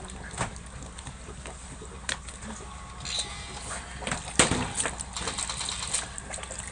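Hands squeezing and kneading fresh butter in buttermilk in a metal bowl, gathering it before it is cooked down into ghee. The sound is faint wet squelching with scattered short clicks and knocks against the bowl, over a low steady hum.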